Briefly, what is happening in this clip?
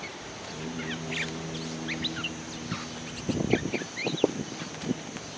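Bulbuls chirping in short high calls throughout.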